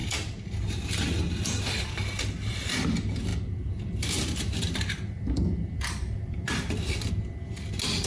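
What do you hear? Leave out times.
Irregular sharp clicks, taps and short scrapes of small hard objects being handled and set down on a wooden tabletop: scissors, a 1.5 V battery and the plastic housing of an LED bulb.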